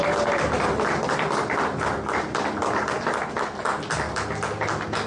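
Small crowd applauding: many hands clapping fast and unevenly, easing slightly, then cut off abruptly just before the end.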